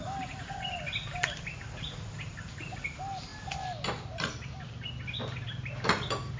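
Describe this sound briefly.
Doves cooing over and over in short repeated phrases, with a steady low hum underneath. A few sharp clinks of metal utensils cut through.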